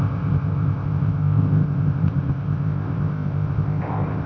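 Steady low rumbling noise with a faint hum underneath, unchanging, with no distinct events.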